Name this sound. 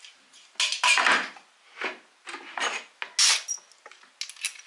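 cordless drill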